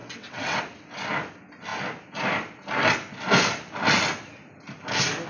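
ABC dry-powder fire extinguisher discharging in a run of about eight short hissing bursts, loudest in the middle, with a brief lull before the last.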